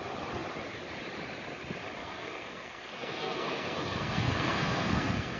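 Small waves breaking and washing up on a sandy beach, a steady rush that swells louder about three seconds in, with wind buffeting the microphone.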